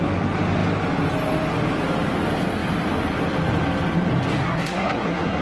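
Komatsu WA470 wheel loader's diesel engine running steadily under load as the loader lifts and tips a bucket of soil into a rail wagon.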